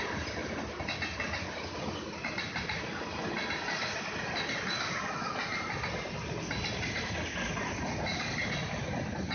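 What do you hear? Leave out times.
Cars of a CSX mixed manifest freight train rolling steadily past close by, their steel wheels on the rails making a loud continuous rumble with irregular clanks.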